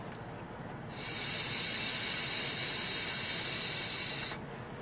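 A long drag on a Smok VCT Pro sub-ohm vape tank: air hissing steadily through the tank's airflow for about three and a half seconds, starting about a second in and cutting off sharply near the end.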